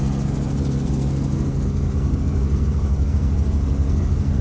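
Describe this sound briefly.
Robinson R44 Raven helicopter heard from inside the cabin in flight: the steady drone of its piston engine and main rotor, with a deep rotor throb underneath.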